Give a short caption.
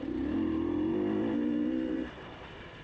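Dirt bike engine being ridden hard, revs swinging up and down.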